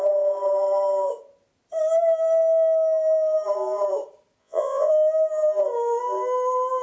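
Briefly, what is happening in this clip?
Labradoodle howling alone.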